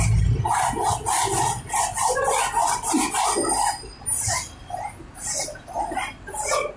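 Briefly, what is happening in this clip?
Wide flat bristle brush stroking a gesso coat onto a stretched canvas: a run of short, scratchy swishes, one after another.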